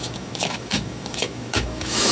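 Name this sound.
trading cards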